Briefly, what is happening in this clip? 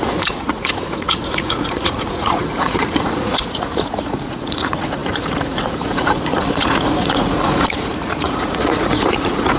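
People eating seafood stew at close range: chewing and sucking at shellfish, with many short sharp clicks of chopsticks and shells throughout.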